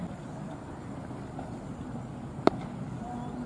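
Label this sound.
cricket bat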